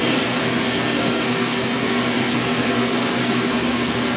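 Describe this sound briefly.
Steady hum of a fan or air-conditioning unit, an even rush of air over a constant low electric hum, with no change.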